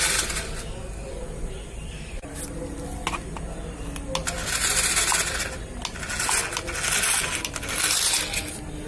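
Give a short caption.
Homemade RC truck with plastic gears running on rough concrete.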